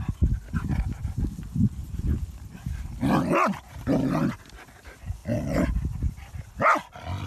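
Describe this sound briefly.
Dog barking in repeated outbursts, some calls drawn out and wavering in pitch, at a hedgehog curled into a defensive ball.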